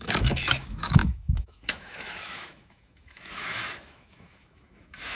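Hotel room door being unlocked with a keycard and opened: the handle and latch clunk and rattle for about two seconds, ending in a sharp click. Then three soft rushing swells of noise follow.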